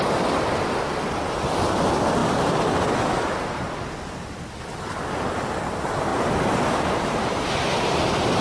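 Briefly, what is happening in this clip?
Ocean surf breaking on a sandy beach.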